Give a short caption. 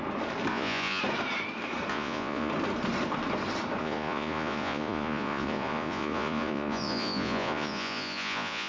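Fireworks going off all around: a dense, continuous crackle of firecrackers and bangs with no pause.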